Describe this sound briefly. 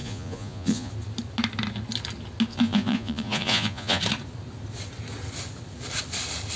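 Clicks and taps of a soda-can alcohol stove and a plastic bottle cap being handled on a desk.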